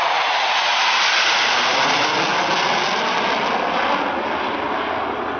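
Jet noise from F-16 Fighting Falcon fighter jets in flight: a loud, steady, broad rushing noise with faint falling tones in it, easing slightly near the end.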